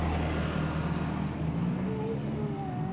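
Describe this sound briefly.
Small single-cylinder petrol water-pump engine driving a long-shaft propeller on a bamboo raft, running steadily.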